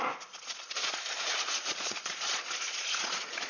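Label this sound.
packaging wrap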